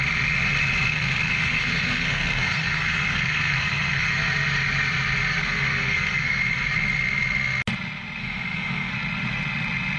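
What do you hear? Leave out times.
Adventure motorcycle riding along a gravel track: the engine runs steadily under way, mixed with road and wind noise.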